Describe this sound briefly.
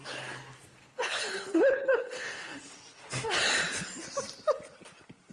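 A man and a woman laughing in several bursts.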